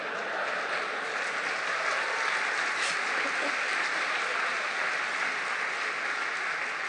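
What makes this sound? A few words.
applause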